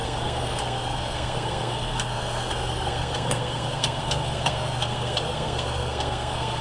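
A steady low background hum, with a run of light ticks, about two or three a second, in the middle.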